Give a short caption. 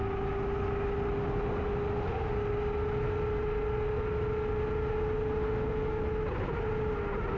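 Electric hub motor of an electric-converted 1999 King Cobra 50cc dirt bike whining at speed.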